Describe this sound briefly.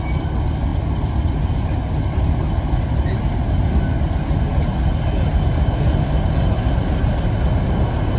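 Class 50 diesel locomotive's English Electric 16-cylinder engine running as it hauls a short train slowly past.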